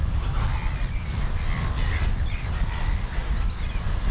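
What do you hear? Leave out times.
Wind buffeting the microphone in a steady low rumble, with birds calling in the background, in wavering cries that come and go.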